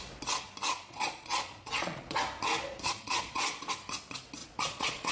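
Quick repeated scraping strokes across a plastic cutting board, about four or five a second, as chopped tomato, mortadella and herbs are swept off it into a bowl.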